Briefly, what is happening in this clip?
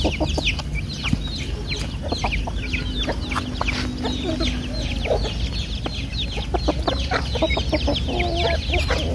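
A flock of chickens clucking, with short calls scattered throughout over a dense patter of quick high ticks and a steady low hum.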